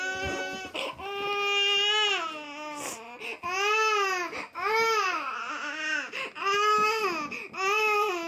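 Six-month-old baby crying in a series of wails, each about a second long, rising and falling in pitch with short catches of breath between.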